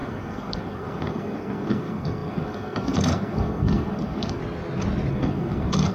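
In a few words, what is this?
photo frame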